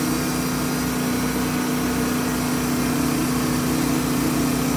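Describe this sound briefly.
The engine of a TimberKing B-20 sawmill running steadily, with an even low pulsing.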